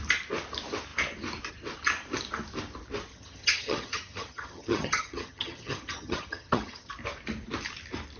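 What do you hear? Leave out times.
Close-up eating sounds of noodles.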